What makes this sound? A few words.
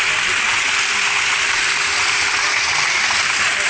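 spring fountain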